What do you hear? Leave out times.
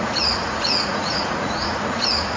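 Small birds chirping.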